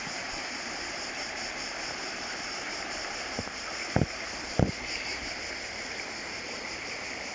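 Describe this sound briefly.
Garden fountain water trickling and splashing steadily into a stone pool.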